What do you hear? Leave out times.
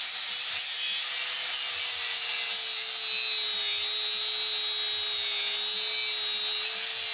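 Corded angle grinder cutting into a steel flat bar. The motor runs at a steady high whine over a harsh grinding hiss, with the pitch sagging slightly as the disc bites into the metal.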